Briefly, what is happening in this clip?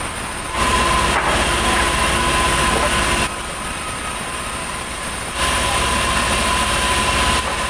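Sawmill band saw resawing heavy ulin (Bornean ironwood) planks.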